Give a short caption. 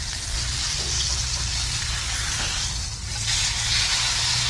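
Porterhouse steak sizzling hard in butter in a hot skillet, seared hot and fast.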